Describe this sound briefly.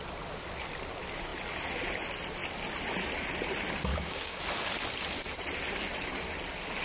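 River water flowing in a steady rush that swells and eases, with a few sharp knocks.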